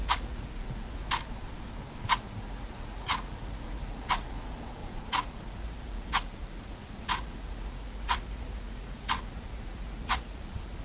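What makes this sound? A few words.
clock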